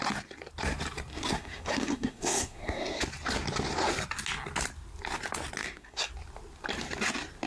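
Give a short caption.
A Beyblade toy's cardboard blister pack being torn open by hand: packaging tearing and crinkling in a long run of irregular crackles and snaps.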